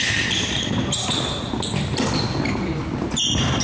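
Basketball bouncing on a hardwood gym floor during a pickup game, with short high-pitched sneaker squeaks in between.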